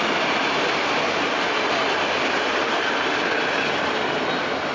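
Freight train's autorack cars rolling past on the rails, a steady wheel-on-rail noise that begins to fade about three and a half seconds in as the end of the train goes by.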